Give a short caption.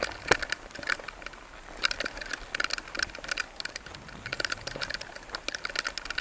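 Mountain bike rattling over a loose gravel and scree dirt track, tyres crunching on the stones, in a dense, uneven run of small clicks and rattles.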